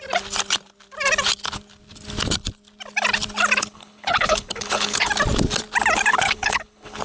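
Steel spade digging at the base of a stone-and-concrete pole, the blade scraping and grinding against stones and soil in a series of separate strokes, with a faint steady hum underneath.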